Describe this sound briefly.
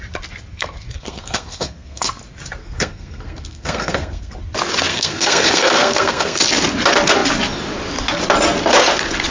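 Scattered clicks and knocks as firewood is handled and set up for a campfire.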